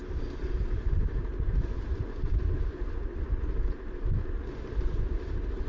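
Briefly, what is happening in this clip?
Low, uneven rumble over a steady hum.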